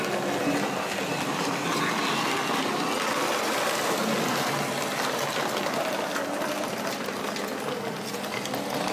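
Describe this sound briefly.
Small electric model train running on a tabletop layout: the locomotive's motor whirring steadily and its wheels running along the rails.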